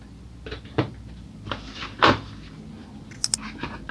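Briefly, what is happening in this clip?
Handling noise: a plastic printer drum unit and a cardboard parts box knocked, set down and shuffled on a table. Scattered light clicks.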